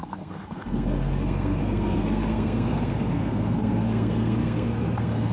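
A steady, low engine rumble that sets in about half a second in and keeps running.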